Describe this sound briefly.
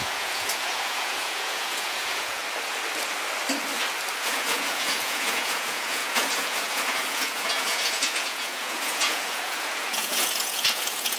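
Steady rain hiss.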